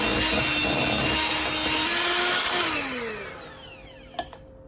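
Electric hand mixer with a single beater running in a glass bowl of white chocolate ganache, a steady motor whine. About three seconds in it is switched off and the whine falls in pitch and fades as the motor spins down, followed by a small click.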